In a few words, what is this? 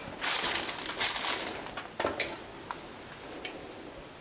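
kitchen utensils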